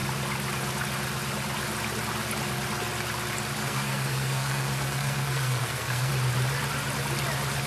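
Water rushing and trickling down a rocky waterfall, with an off-road vehicle's engine running at low revs underneath, swelling briefly about two-thirds of the way through.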